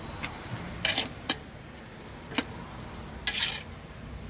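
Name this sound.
serving spoon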